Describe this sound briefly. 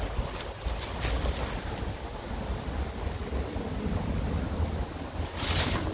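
Wind buffeting the microphone outdoors.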